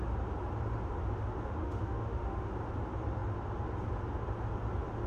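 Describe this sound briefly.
Electric commuter train running at speed, heard from inside the front car: a steady rumble of wheels on rail.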